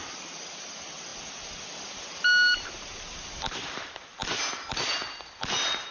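Shot timer's start beep, a short steady tone, followed about a second later by four pistol shots fired in quick succession over about two seconds.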